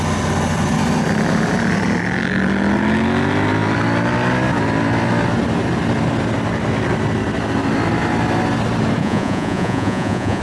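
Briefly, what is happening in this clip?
Motorcycle engine pulling hard through the gears: the pitch climbs, drops back at each shift or roll-off, and climbs again several times. Steady wind noise rushes underneath.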